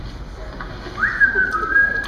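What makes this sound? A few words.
whistling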